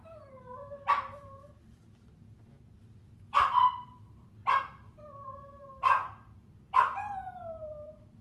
Sound effects > Animals
Dog Whining 4
This is the sound of a 10 year-old small, male Poodle/Chihuahua mix that is whining. Another dog can be heard sympathetically whining periodically.